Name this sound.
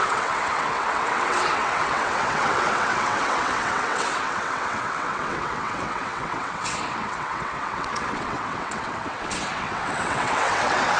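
road traffic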